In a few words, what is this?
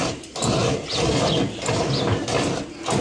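hand milking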